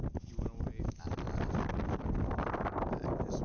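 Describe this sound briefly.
Wind buffeting the microphone in loud, uneven gusts.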